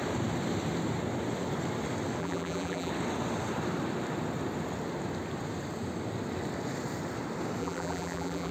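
Rough sea breaking on a rocky, pebbly shore: a steady rush of surf.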